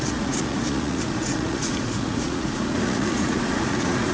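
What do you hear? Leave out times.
Flat wooden stick stirring dry flour in a small glass bowl.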